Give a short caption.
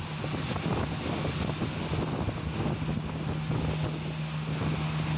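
Strong wind buffeting the microphone on a ferry's open deck, over the steady low drone of the ship's engine.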